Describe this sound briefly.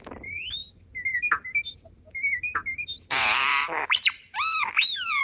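European starling singing a varied, mechanical-sounding chatter.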